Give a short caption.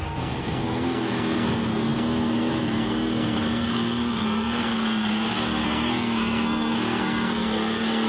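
Ford super stock pulling tractor's turbocharged diesel at full throttle hauling the weight-transfer sled.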